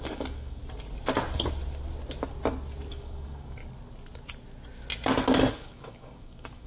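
Small metal hand tools being handled: diagonal side cutters and a sewing awl clicking as the waxed thread is cut, with a brief metallic clatter about five seconds in, the loudest sound.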